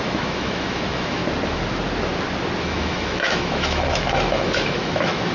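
Light handling noises of a spatula working soap batter out of a plastic mixing bowl: scattered soft clicks and scrapes, with one sharper knock about three seconds in.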